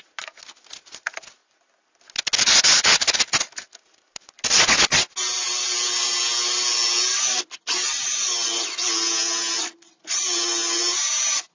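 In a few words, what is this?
power drill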